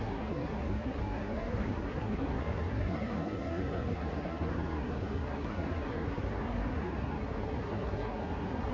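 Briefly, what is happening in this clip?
Steady hum of road traffic on the bridge and riverside expressway below, heard from a height.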